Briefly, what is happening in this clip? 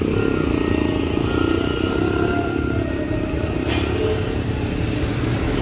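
Small motorcycle engine running as a motorcycle-and-sidecar tricycle rides past, over steady street traffic noise.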